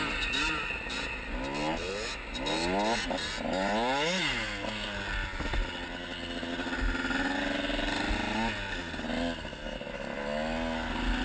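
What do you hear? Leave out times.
Two-stroke dirt bike engines.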